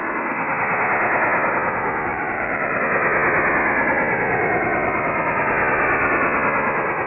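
French Navy STANAG 4285 HF data signal on 8646 kHz, heard through a shortwave receiver as a steady hiss-like rush of phase-shift-keyed modem data, with slow fading drifting through it. It is carrying a test transmission that is being decoded.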